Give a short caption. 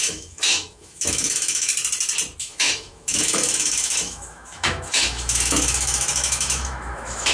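Bicycle rear-hub freewheel ratchet clicking as the rear wheel is spun by turning the pedal by hand.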